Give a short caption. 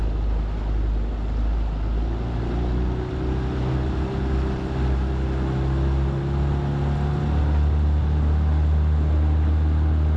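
Small Mercury tiller outboard motor running on a micro skiff under way.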